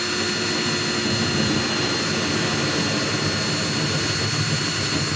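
Cordless drill spinning a 1-inch spade bit, boring a hole through a wall: a steady high-pitched motor whine that stops abruptly at the end.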